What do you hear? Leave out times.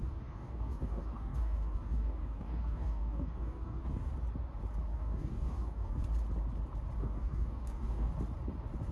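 Car cabin noise while driving at low speed on a paved street: a steady low rumble of engine and tyres heard from inside the vehicle.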